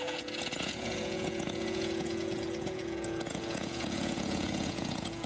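Motorcycle engine running loud and steady close by.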